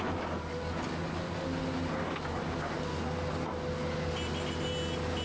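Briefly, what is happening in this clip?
Heavy diesel earthmoving machinery running steadily under load.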